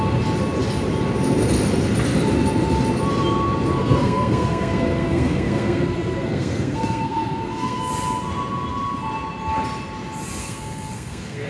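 Passenger train cars rolling past and away on the station track: a steady wheel rumble with repeated short, high wheel squeals, dying away about nine seconds in as the last car leaves.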